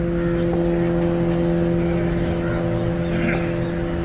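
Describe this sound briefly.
A steady machine drone holding one unchanging pitch with several overtones, with faint murmuring and chirps above it.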